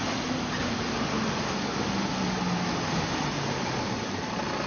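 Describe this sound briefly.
Fire engines running steadily.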